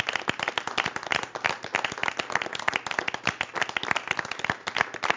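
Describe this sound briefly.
A small group of about a dozen people applauding, hand claps overlapping in a dense, steady patter.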